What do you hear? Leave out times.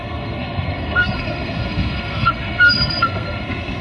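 Sulzer-engined 060-DA (LDE2100) diesel-electric locomotive approaching at the head of a train of tank wagons.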